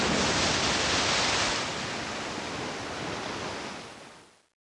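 A large ocean wave breaking: a loud rushing wash of surf that drops somewhat after about two seconds and fades away before the end.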